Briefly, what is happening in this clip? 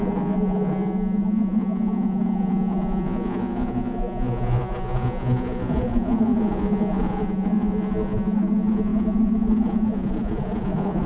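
A Touring 4 class race car's engine running hard on a road-course lap.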